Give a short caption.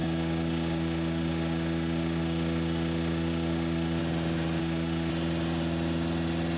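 Motorboat engine running steadily while the boat is under way.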